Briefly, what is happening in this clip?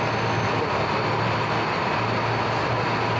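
Steady running noise of a driverless, rubber-tyred Kanazawa Seaside Line automated guideway train, heard from inside the car while it is moving.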